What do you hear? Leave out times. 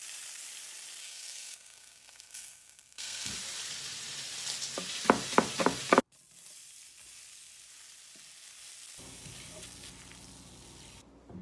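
Chicken sizzling in a cast-iron skillet.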